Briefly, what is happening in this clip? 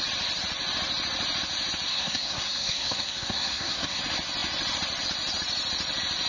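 A single-cylinder diesel engine runs steadily, belt-driving a large circular saw bench as coconut-palm timber is fed through the blade.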